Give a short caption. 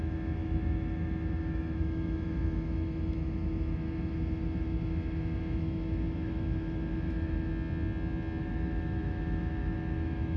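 An Airbus A321's IAE V2500 turbofan engine heard from inside the cabin as the plane climbs out after takeoff. It makes a steady, loud drone: a deep hum with several constant tones over it.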